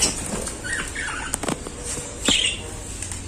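Pet budgerigars in a cage chirping and chattering in short, high squeaky calls, with a few sharp clicks.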